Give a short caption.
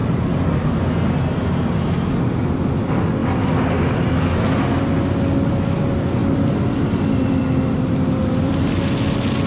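Hidromek hydraulic excavator's diesel engine running steadily under working load as the boom swings and the bucket digs. A few rushes of loose soil and gravel against the steel bucket come through over the engine.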